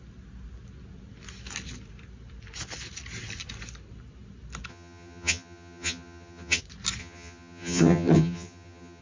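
Gloved hands handling a SmallRig quick-release camera side handle: soft rustling and scraping, then a few sharp clicks from its metal and plastic parts. Near the end come two heavier knocks as the handle is set down on its cardboard box.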